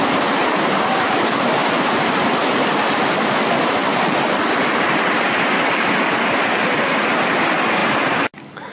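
Steady rushing and splashing of water falling down a rock face, a small mountain waterfall, cutting off suddenly about eight and a half seconds in to a faint outdoor background.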